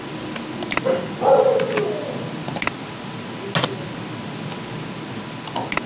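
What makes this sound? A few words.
computer mouse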